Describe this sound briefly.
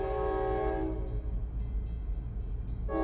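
EMD GP38-3 locomotive air horn sounding for a grade crossing: a long blast, a short one, and a long one, the last the loudest. Each blast is a chord of several notes.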